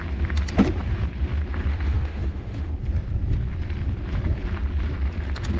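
Wind buffeting the microphone of a mountain biker's action camera as the bike rolls along a dirt trail, with tyre noise and bike rattles over the ground. Two sharper knocks stand out, about a second in and near the end.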